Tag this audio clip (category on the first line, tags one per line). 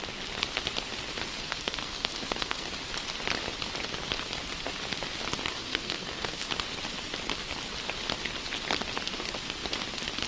Soundscapes > Nature
natural-soundscape
phenological-recording